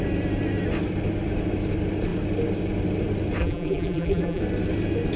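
Steady low machine hum and rumble, with a few faint clicks.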